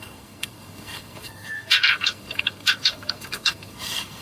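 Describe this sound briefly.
Light metallic clicks and clinks of a wrench on the engine-oil drain plug as it is refitted and tightened after the oil change drain.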